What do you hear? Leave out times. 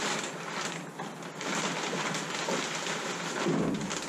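Wooden mast knocking and clattering against the boat as it is raised upright and set into its mast step.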